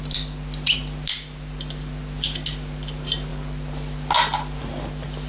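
Scattered sharp metallic clicks and clinks, about six, from a brass lever padlock being handled and turned over in the hands, over a steady low hum.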